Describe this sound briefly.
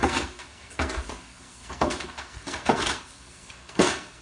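Footsteps going down wooden stairs.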